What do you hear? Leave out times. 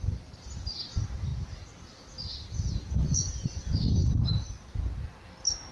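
Small birds chirping again and again.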